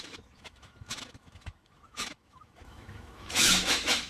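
A cordless drill driving a screw into the roof vent's trim ring in one short burst about three and a half seconds in, after a few light clicks and knocks of the drill and trim being handled.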